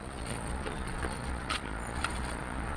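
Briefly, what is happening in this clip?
Meerkats scrabbling at a wooden advent calendar: light scratches, taps and rustles over a steady low background rumble.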